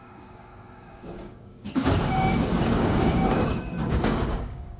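Hanshin Railway train noise: a sudden loud rush about two seconds in, with a faint steady whine in it, lasting nearly three seconds and then dying away.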